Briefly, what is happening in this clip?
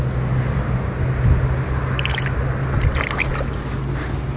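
Water sloshing and splashing as a hand lowers a caught chub into shallow water and releases it.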